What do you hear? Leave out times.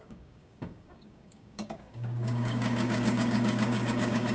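Singer Featherweight sewing machine: a few light clicks as the fabric is set under the foot.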